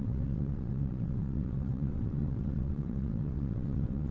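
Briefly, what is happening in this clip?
Steady low roar of airliner cabin noise inside an Airbus A380, engine and airflow noise at an even level without change.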